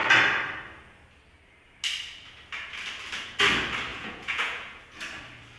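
Hard plastic clunks and knocks from a jug blender being handled with its motor off: the jar and lid are set down and the jar is lifted off its motor base. A sharp knock just after the start, then a run of about seven clunks from about one and a half seconds in, the loudest near the middle.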